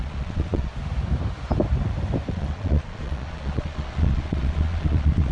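Wind buffeting a phone's microphone outdoors: a steady low rumble with irregular gusty bumps.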